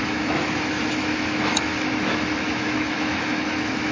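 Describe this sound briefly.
Kobelco 220 excavator's diesel engine idling steadily with a constant hum, its bucket held raised.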